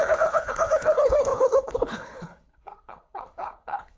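A man imitating a horse's whinny with his voice: one quavering neigh, about two and a half seconds long, sagging in pitch at the end. It is followed by a few short laughs.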